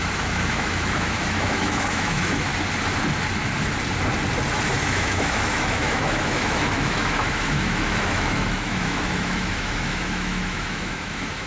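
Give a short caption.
Steady noise of a vehicle driving on a wet, flooded road, heard from inside the cab: engine rumble under a hiss of tyres on water.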